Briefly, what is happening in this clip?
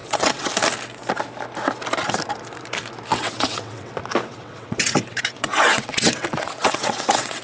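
Crinkling and scraping of shrink-wrapped cardboard card boxes and foil-wrapped trading card packs being handled, opened and stacked. It comes in quick, irregular bursts.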